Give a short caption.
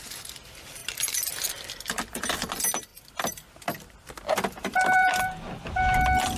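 Car keys jangling and clicking as they are handled at the ignition.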